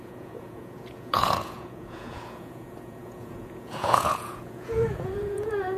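A person making short, rough noises with the voice, once about a second in and again about four seconds in, then a wavering hummed tone near the end.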